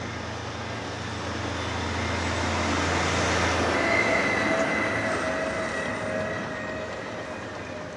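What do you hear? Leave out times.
Diesel engine of a heavy Caterpillar earthmoving machine with a steady low hum.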